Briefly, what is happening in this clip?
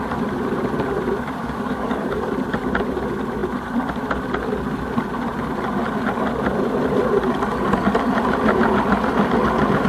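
Small live-steam garden-railway locomotive running along the track, heard from the wagon it is hauling: a quick, steady run of exhaust chuffs and clicks from the wheels and track.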